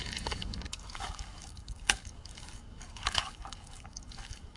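A spoon stirring packet rice into chili con carne in a metal pot: soft, wet squishing with a few sharp clicks of the spoon against the pot, the sharpest about two seconds in.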